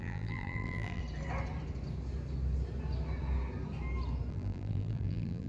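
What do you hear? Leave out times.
A rooster crowing.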